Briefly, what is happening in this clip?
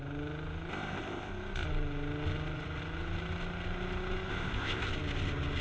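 2012 Volkswagen Passat's 3.6-litre VR6 through Magnaflow mufflers, heard close at the tailpipe, accelerating hard.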